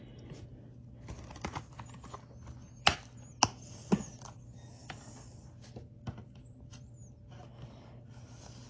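Plastic Blu-ray case being handled and snapped shut: scattered light clicks and rattles, with three sharp snaps about two and a half seconds in, over a faint steady hum.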